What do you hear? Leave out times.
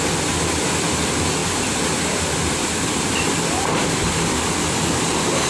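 Steady rushing of Tumalog Falls, water pouring down the rock face into the pool.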